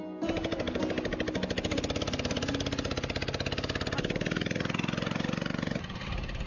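The engine of a ketinting outrigger fishing boat running under way, with a fast, even beat of firing strokes.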